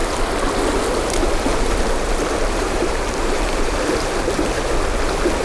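Shallow creek water running steadily over rocks in a riffle.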